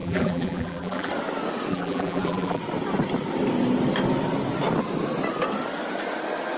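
Machine running with a whine that slowly sinks and rises in pitch, with scattered sharp clicks.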